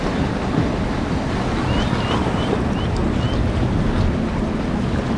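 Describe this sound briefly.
Wind on the microphone and water lapping against jetty rocks, with the low drone of a passing motorboat.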